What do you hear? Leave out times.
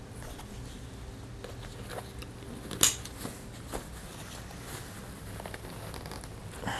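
Handling of a loaded nylon USMC ILBE assault pack: fabric rustling and scraping as straps and compartments are worked, with occasional sharp clicks of its hardware.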